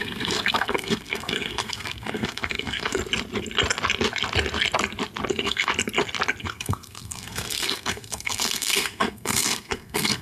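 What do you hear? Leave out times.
Close-miked chewing and crunching of Korean fried chicken coated in sweet yangnyeom sauce.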